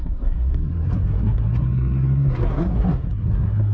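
Land Rover Discovery 300Tdi's 2.5-litre four-cylinder turbodiesel engine running as it drives along a rough track, heard from inside the cabin, its note rising and falling with the throttle. Scattered short clicks and knocks sound over the engine.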